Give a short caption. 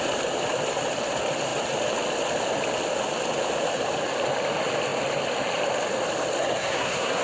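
Partly iced-over mountain stream rushing and splashing over boulders in a steady full rush.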